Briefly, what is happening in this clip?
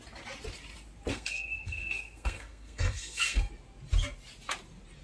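Footsteps on a wooden floor.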